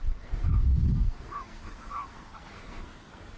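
A few faint, short honks of geese, with a louder low rumble about half a second in.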